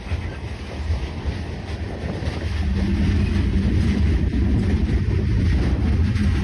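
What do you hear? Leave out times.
Freight train's gondola cars rolling by close, steel wheels rumbling and clicking over the rails.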